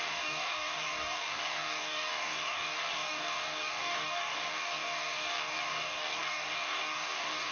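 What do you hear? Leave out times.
A machine running steadily at constant speed: an even, unchanging hum with a whiny edge.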